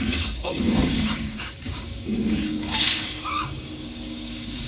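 Movie soundtrack of apes calling and grunting: short hoots and growls, with a short rush of noise about three seconds in.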